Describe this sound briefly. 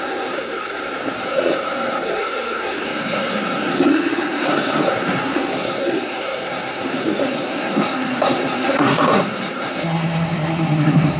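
Stepper motors of a homemade 3D printer whining as the print head traces a circle on the bed, the pitch rising and falling in repeated arcs.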